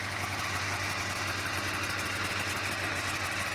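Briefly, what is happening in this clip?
Polaris Indy snowmobile engine idling steadily on its first start of the season.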